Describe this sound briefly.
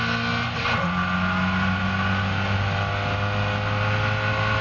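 A Caterham Seven race car's engine at full throttle, heard from the open cockpit.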